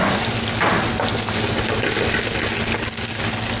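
Sliced onions sizzling in hot olive oil in a pan on high heat, a steady frying hiss, with a few short clicks in the first second or so as the onions are pushed around the pan by hand.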